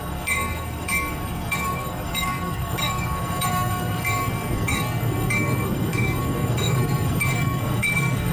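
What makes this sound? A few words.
bell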